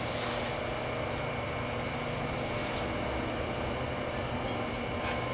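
Electric potter's wheel motor humming steadily, with a few faint knocks as the wheel bat and trimming grip are handled.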